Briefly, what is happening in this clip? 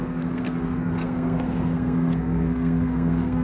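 A steady low drone of several held tones.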